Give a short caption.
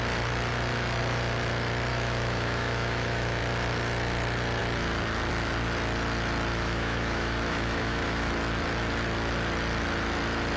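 Predator 212cc single-cylinder four-stroke engine running steadily, driving the canoe's inboard propeller shaft, loud on the microphone.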